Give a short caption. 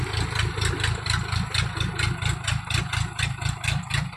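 Engine of a tracked farm carrier loaded with rice bags running steadily.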